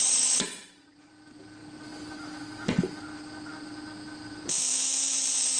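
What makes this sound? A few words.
ignition coil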